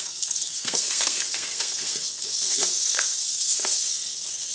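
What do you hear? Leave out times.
Small metal coins on a belly-dance coin hip scarf jingling and clinking, with fabric rustling, as the scarf ends are tied and tucked by hand. A steady patter of light ticks.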